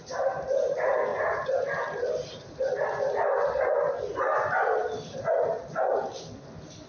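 Shelter dogs barking repeatedly in irregular runs, quieter for the last second or so.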